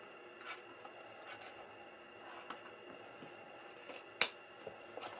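Cardstock flaps and pages of a handmade scrapbook album being handled: soft rustling and sliding of paper with a few light taps, and one sharp tap of card about four seconds in.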